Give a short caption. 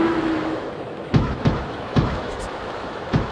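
Sea surf surging and washing over rocks as a steady rushing noise, with about a dozen sharp knocks scattered irregularly through it.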